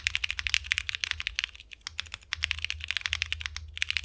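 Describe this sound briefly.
Steady, fast typing on a Ciel60 60% mechanical keyboard with diamond-polished Cherry MX Brown (GHv4) tactile switches on a polycarbonate plate, O-ring mounted, with PBT keycaps: a dense patter of key clacks.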